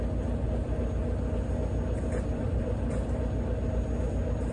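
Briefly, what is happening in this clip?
Diesel truck engine idling with a steady low rumble and hum.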